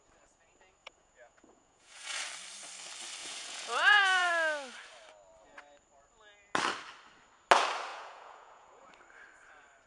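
Aerial firework going up with a long hiss and a loud falling cry over it, then two sharp bangs about a second apart, each trailing off.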